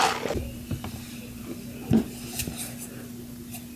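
A plastic bowl set down on a tabletop: one sharp knock about two seconds in, followed by a few faint small clicks, over a faint steady low hum. A brief rustle at the start.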